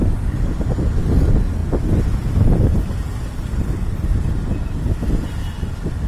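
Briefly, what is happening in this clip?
Night street traffic heard from a moving motorbike.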